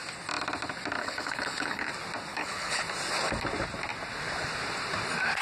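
Handling noise from a handheld camera being swung around: rustling with irregular clicks and knocks over a faint steady hiss, cutting off suddenly at the end.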